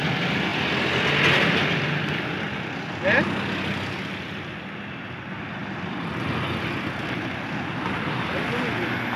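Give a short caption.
A convoy of pickup trucks and small cars driving past one after another. Their engines and tyres run steadily, swelling louder each time a vehicle passes close.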